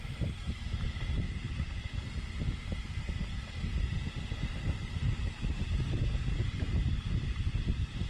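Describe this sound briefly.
Mountain bike running fast down dirt singletrack: wind buffeting the microphone over tyres rolling on dirt and leaves.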